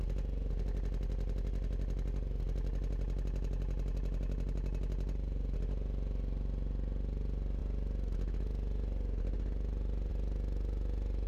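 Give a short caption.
Adventure motorcycle engine running just after starting.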